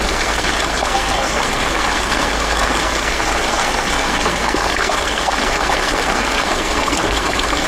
Narkūnai, Lithuania, winter sreamlet
streamlet at the sacred mound